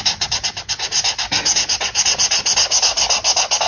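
Pink felt-tip highlighter rubbed rapidly back and forth on paper, colouring in a square: a quiet, even run of scratchy strokes, several a second.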